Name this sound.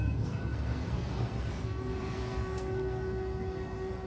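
freight train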